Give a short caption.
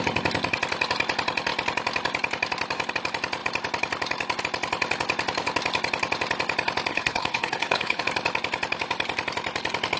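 Tubewell pump engine running with a steady, rapid chugging beat, with water gushing from the outlet pipe into the irrigation channel.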